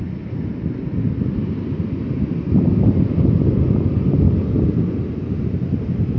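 Wind buffeting the phone's microphone: a steady low rumble that grows stronger about two and a half seconds in.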